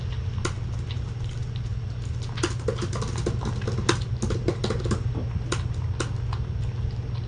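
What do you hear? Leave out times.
Typing on a MacBook laptop keyboard: irregular runs of quick key clicks.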